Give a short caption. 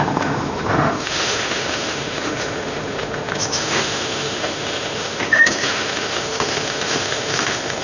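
Beaten eggs sizzling in hot oil in a stainless steel wok while a metal wok spatula scrapes and knocks against the pan, chopping the set omelette into pieces.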